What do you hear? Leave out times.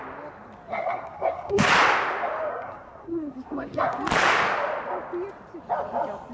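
Long Schnalzer whips cracked by a group in unison, each round landing as one loud, sharp crack.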